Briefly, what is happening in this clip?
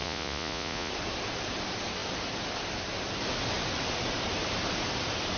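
Steady rush of water from a rocky mountain stream and small waterfall.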